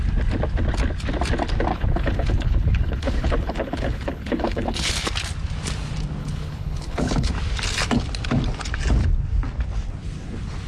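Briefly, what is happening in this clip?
Wind on the microphone and water around a kayak hull.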